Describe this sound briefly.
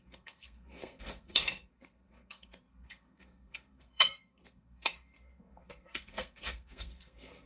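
Close-up eating sounds: chewing and crunching of boiled pork and ponytail-radish kimchi.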